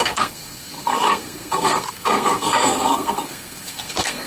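A small metal holder clamping a cross being set down and shifted on a soldering block: a sharp click, then a few short scraping, rubbing strokes of metal on the block, and another click near the end.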